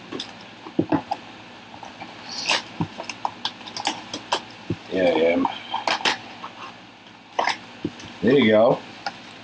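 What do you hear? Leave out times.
Boxes of trading cards being handled and set down on a table: scattered light clicks and taps.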